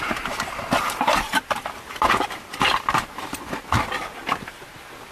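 Irregular clicks and knocks of hard plastic being handled: wiring connectors and trim around the emptied radio slot of a car dashboard. The sharpest knock comes a little over two seconds in.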